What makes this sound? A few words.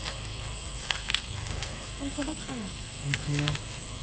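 insects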